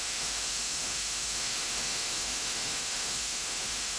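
Bestarc BTC500DP plasma cutter's arc and compressed-air jet cutting through 4 mm metal plate: a loud, steady hiss that cuts off abruptly near the end as the cut finishes.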